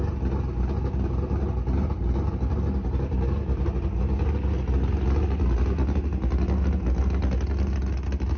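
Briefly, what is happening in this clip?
A 600-horsepower 406 small-block Chevy V8 on a run stand, running steadily at about 1,000 rpm through open headers.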